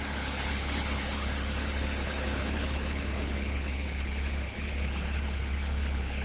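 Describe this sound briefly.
2005 Kawasaki ZR750's inline-four engine idling steadily.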